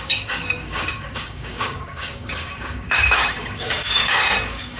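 Brass kitchen utensils clinking and knocking against one another as they are handled: a run of light taps, then two louder ringing clatters about two and a half and three and a half seconds in.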